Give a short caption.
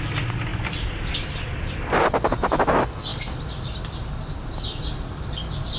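Small birds chirping now and then, in short high notes, over a low steady background hum.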